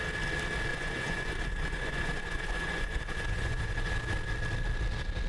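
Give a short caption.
Outboard motor running with the jon boat underway at speed, water rushing along the hull, with a steady high whine over the engine noise.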